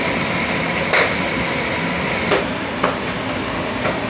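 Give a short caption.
Steady kitchen hiss with a faint hum while ground meat fries in a pan on a gas range, broken by about four short, sharp clacks like a utensil against cookware.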